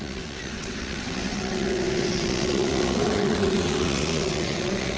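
A motor vehicle passing, its engine hum swelling to a peak through the middle and fading near the end.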